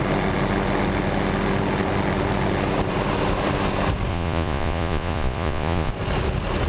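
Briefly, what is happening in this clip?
Helicopter in flight: a steady drone of engine and rotors, with a fixed hum of several tones over a heavy rushing noise.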